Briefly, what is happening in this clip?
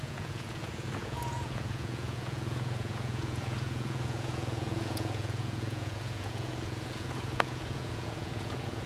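Steady low mechanical hum, like an engine running nearby, with a few sharp ticks scattered through it.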